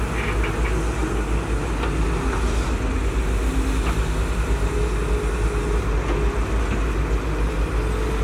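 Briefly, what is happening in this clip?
Hydraulic excavators' diesel engines running steadily under load, with a few sharp metallic clanks scattered through.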